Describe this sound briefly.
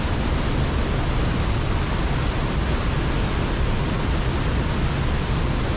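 Iguazu Falls waterfall pouring: a steady, loud rush of falling water.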